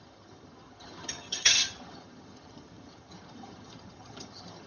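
Metal clinks and a scrape from the lidded steel appe pan being moved on the gas stove, the loudest a sharp clink a little under two seconds in, followed by a few faint ticks.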